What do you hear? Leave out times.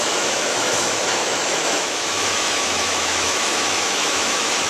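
Steady, loud background noise of running fish-processing machinery on a trimming flowline.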